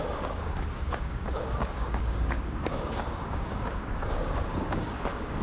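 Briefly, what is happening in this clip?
A runner's footsteps in running shoes on city pavement.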